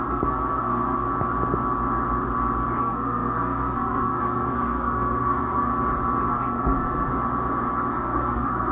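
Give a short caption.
Steady hum with a constant high whine, the running noise of reef aquarium equipment.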